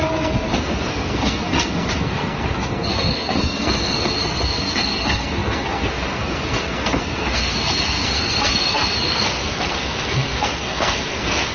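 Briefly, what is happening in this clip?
A Yangon Circular Railway train running, heard from inside the carriage: steady rolling noise with the clickety-clack of the wheels over rail joints.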